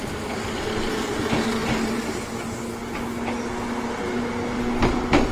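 A JR Kyushu 103 series 1500 electric train pulling away from a station platform, running with a steady hum. Its wheels click over rail joints a few times, more loudly near the end.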